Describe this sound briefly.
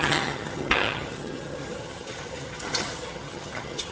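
Hammer blows on building work.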